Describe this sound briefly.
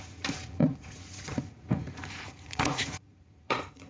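Watermelon slices and a plate being handled on a desk.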